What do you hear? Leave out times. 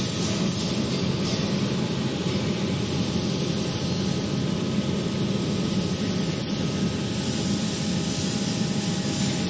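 Steady, loud drone of workshop machinery, with several constant humming tones running through it.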